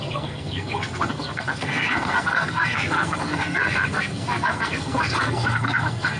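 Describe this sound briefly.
Ducklings and chickens calling: many short high peeps.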